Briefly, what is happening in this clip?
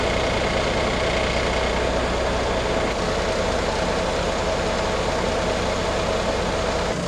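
Steady truck engine and road noise, heard as a run of short clips whose sound changes abruptly at each cut.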